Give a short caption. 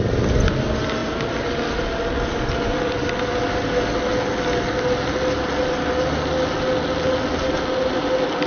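Road traffic going by.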